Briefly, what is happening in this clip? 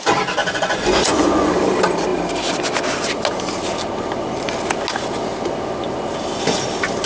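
Land Rover Freelander's 2.5-litre KV6 V6 engine starting warm, heard from inside the cabin.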